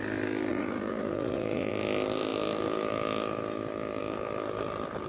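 Motorcycle engine running at a steady cruising speed, a constant drone that holds one pitch, with road and wind noise underneath.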